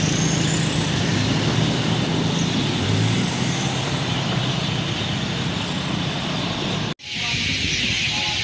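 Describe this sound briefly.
Street traffic: cars, a pickup truck and motorbikes passing through a junction, with engine hum and tyre noise.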